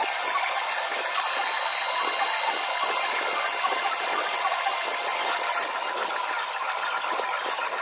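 Steady hiss with a faint hum from running shop machinery, with faint light knocks of wooden boards being handled.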